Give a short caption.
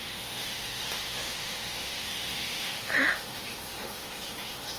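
Steady hiss and faint rustling as a baby shifts on bedding among soft fabric toy blocks.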